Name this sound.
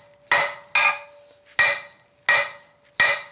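hammer and anvil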